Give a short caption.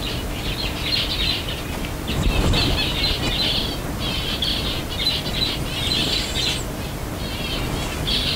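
Zebra finches singing: short bursts of quick, buzzy, repeated high notes, one after another with brief gaps.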